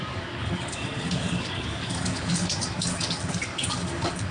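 Water running, as from a kitchen tap, steady throughout, with small clicks and clinks of things being handled.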